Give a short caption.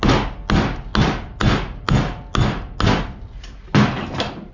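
Ball-peen hammer driving a wooden wedge into the top of a hatchet handle to spread it tight in the head.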